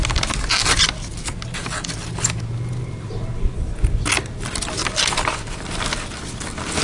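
Scissors snipping through paper in several short runs of cuts with brief pauses between: a cluster at the start, then more about four to five seconds in and near the end.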